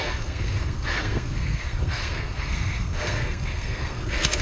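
Wind rumbling on the GoPro's microphone while riding a road bike, a steady low buffeting. Over it the rider breathes hard about once a second while pedalling up a climb.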